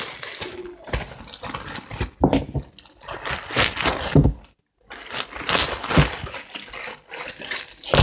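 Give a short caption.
A clear plastic bag crinkling and rustling as it is handled, with several sharp knocks in between.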